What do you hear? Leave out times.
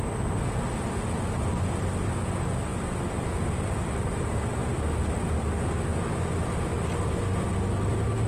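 An approaching freight train's steady roar and rumble.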